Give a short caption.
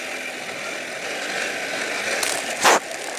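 Honda C90 Cub's small four-stroke single-cylinder engine running steadily as the bike rides along a rough gravel track.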